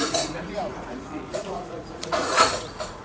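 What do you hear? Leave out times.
A cricket bowler and fielders shouting an appeal, mixed with several sharp clinks and knocks.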